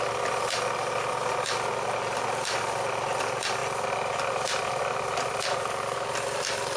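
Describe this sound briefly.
Wilesco D14 toy overtype steam engine running under load, turning two lineshafts and a row of EKT model workshop accessories through string belts: a steady mechanical whirr.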